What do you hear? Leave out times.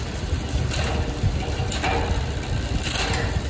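Canyon Aeroad road bike drivetrain turned by hand in a work stand.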